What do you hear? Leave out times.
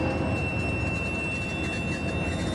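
Amtrak Superliner bilevel passenger cars rolling past close by: a steady rumble of steel wheels on rail.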